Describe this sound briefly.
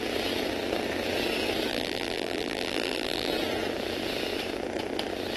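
A walking robot's Tamiya Universal Gearbox motors running steadily with a whirring, ratcheting gear noise, swelling and fading in a regular cycle as the Lego Technic legs step. A few sharper clicks come from the legs on the hard floor.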